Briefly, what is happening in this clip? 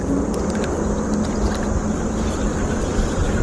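Outdoor summer ambience: a steady high insect drone over a low rumble, with a faint steady hum and scattered faint clicks.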